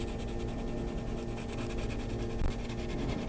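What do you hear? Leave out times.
Colored pencil shading on paper.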